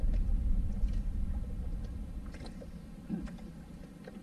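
Low rumble of an outrigger boat under way, fading steadily as the boat slows on arrival at the fishing spot, with scattered faint clicks and knocks.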